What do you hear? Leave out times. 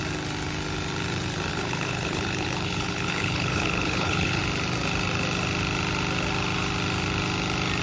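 JYL-PM-01 automatic industrial hat sewing machine running steadily, stitching rows of seams on a cap held in its clamp frame.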